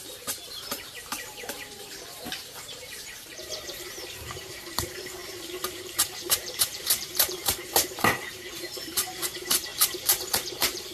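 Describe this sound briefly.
A large knife chopping cassava roots on a wooden block.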